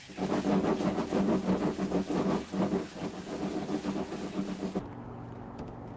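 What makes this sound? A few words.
shower sprayer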